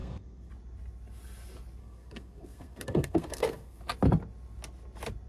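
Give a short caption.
Plastic clicks and clacks with light metal clinks as a Wallfire electric lunch-box cooker is opened: the latched plastic lid is unclipped and set down and the stainless steel inner tin is lifted and put back.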